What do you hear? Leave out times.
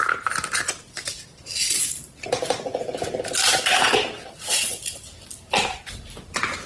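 Hands handling small plastic slime containers: irregular crackling, scraping and clicking of plastic, coming in short bursts separated by brief pauses.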